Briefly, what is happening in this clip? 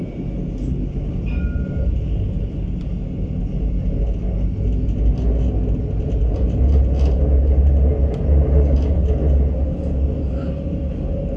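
Tram running on its rails.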